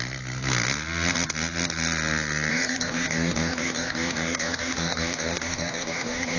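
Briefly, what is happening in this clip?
Car engine running.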